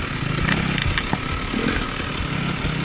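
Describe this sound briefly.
Enduro dirt bike engine running on board as the bike rides a rough forest trail, the throttle rising and falling.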